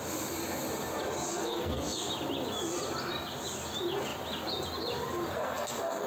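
Feral rock pigeons cooing softly, with small birds chirping quickly in the background.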